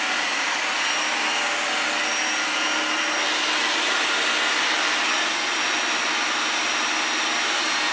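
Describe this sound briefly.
iRobot Roomba 980 robot vacuum running steadily while cleaning along wall edges and corners: an even whir of its suction motor and brushes with a few faint steady tones.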